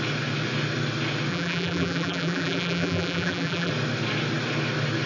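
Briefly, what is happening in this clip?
Delta 14-inch vertical bandsaw running with no workpiece, its motor driving the blade through a jackshaft belt-and-pulley reduction that slows it for cutting metal: a steady, even machine hum.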